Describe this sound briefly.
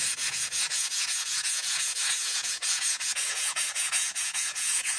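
Sandpaper rubbed by hand over a steel forged hammer head in quick back-and-forth strokes.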